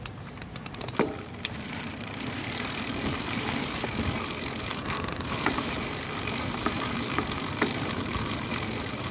Bicycle Sound Take 1
Closeup sound of a bicycle chain.
Sanken Cos11
Wisycom MTP41 Transmitter
Wisycom MCR42 receiver
SoundDevices 633 Recorder
effect, gear, sound, pedals, Bicycle, noise, running